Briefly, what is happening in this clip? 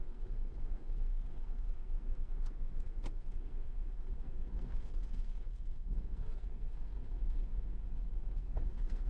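Steady low road and engine rumble of a camper van driving along a winding mountain road, heard from inside the vehicle.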